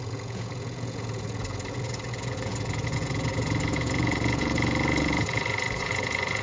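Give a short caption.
Twin-tub washing machine spin-dryer motor spinning with its brake off, a loud and noisy running hum.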